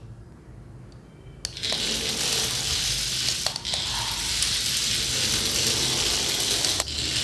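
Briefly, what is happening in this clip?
Small geared motors of remote-control toy crawlers (a centipede and snakes) running, a steady mechanical gear noise.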